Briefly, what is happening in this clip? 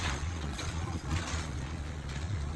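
Steady low engine-like rumble of street background noise, with a few brief faint sounds over it.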